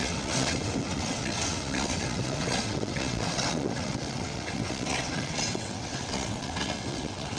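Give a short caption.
TGM4 diesel-hydraulic shunting locomotive moving a string of wagons slowly past, its diesel engine running steadily.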